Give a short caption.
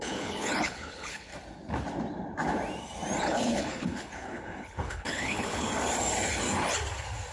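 Electric RC cars' motors whining, revving up and down in rising and falling glides as the cars run and jump, broken into short clips with abrupt cuts between them.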